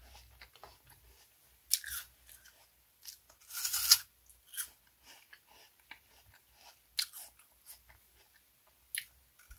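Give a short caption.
A person biting and chewing crisp apple: irregular crunches and wet chewing clicks.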